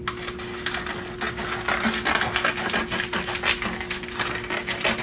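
Scissors cutting across plastic vacuum-sealer bag material, a quick, steady run of crisp snips and crinkles.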